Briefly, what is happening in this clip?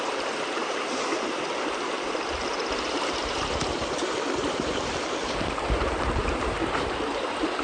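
Flowing river water.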